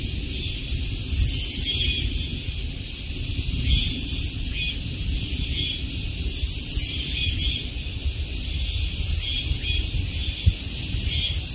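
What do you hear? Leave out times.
A chorus of summer insects: steady high-pitched shrilling that pulses in waves, over a low rumble.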